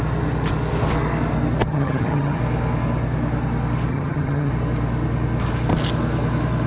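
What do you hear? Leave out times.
Diesel engine of a flatbed straight truck idling steadily.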